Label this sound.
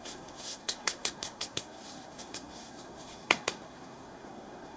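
hands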